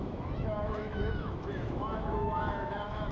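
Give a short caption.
Wind buffeting the microphone of a helmet-mounted action camera on a BMX rider riding fast down a dirt track, with a steady low rumble.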